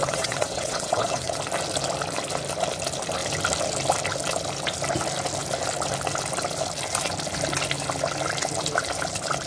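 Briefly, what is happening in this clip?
Thick tamarind fish curry boiling hard in a clay pot on high flame: a steady bubbling with many small pops, while pieces of fish are slipped into it.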